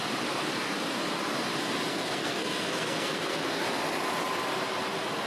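Steady rushing of a mountain river flowing past.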